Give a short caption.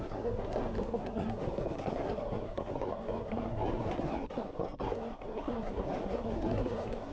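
Wind buffeting the microphone of a motorcycle on the move: a loud, steady rumble, with the bike's engine and road noise underneath.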